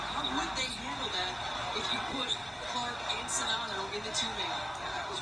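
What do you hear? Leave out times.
A televised basketball game playing quietly: a commentator talking over a low haze of arena crowd noise.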